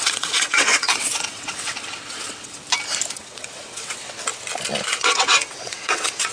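Steel knife and fork clinking and scraping on a plate as cooked moose steak is cut and the pieces are moved, in a run of short sharp clicks. The loudest clinks come a little past four and a half seconds in.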